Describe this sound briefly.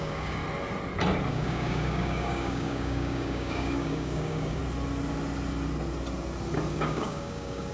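SANY SY215C crawler excavator's diesel engine running steadily under working load, its note shifting as the machine swings and moves on a gravel pile. A few sharp clanks stand out.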